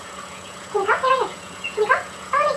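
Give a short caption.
Queensland heeler (Australian cattle dog) puppy, eight weeks old, whining and yipping: a series of about five short, high cries that rise and fall in pitch.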